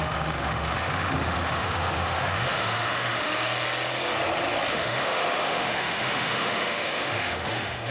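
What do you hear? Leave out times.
Monster truck engine revving hard, rising and falling in pitch again and again as the truck drives the course.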